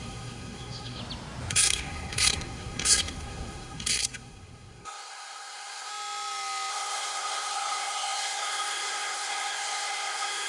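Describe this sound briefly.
A few light clicks and four sharp knocks.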